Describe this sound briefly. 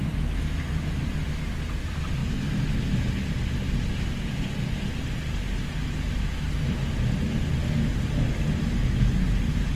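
A steady air-conditioner hum under the storm's background noise.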